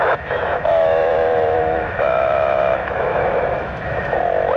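A voice stretching its words into long, held, slightly wavering syllables over an air-band radio, sounding thin and narrow: the Thunderbird lead's drawn-out manoeuvre call to the diamond formation, with a rising tone near the end.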